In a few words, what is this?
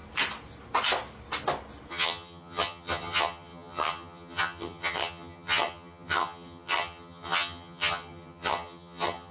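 clicking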